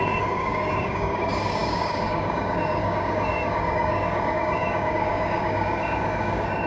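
Sound unit of a Tamiya Scania R470 RC truck playing a reversing alarm, short high beeps about two a second, over its steady simulated engine drone while the truck backs up. A short hiss comes about a second in, with a gap in the beeps.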